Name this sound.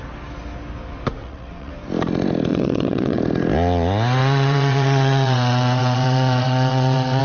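chainsaw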